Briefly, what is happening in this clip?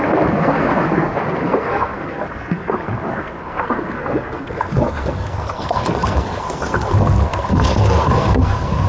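Water splashing and sloshing around a sea kayak as it is paddled, uneven, with two longer, louder stretches of wash.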